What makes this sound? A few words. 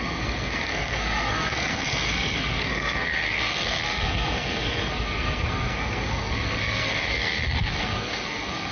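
shearing clippers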